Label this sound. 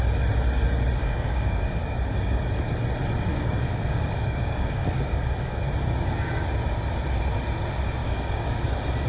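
truck engine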